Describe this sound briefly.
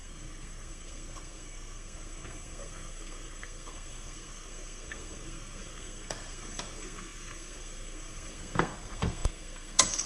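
Chef's knife chopping a bell pepper on a plastic cutting board.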